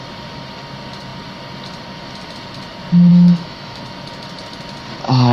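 Steady faint background hiss of a home recording, with a short hummed "mm" from a man about two and a half seconds in; his speech starts near the end.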